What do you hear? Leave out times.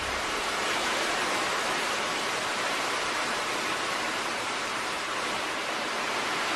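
Steady, even hiss as a high-power gas laser beam burns into a titanium target.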